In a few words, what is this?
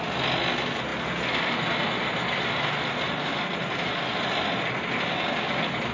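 machine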